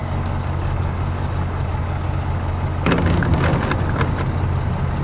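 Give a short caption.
Small electric motor of a miniature DIY concrete mixer running steadily with a low hum and rattle as its drum turns the wet cement mix.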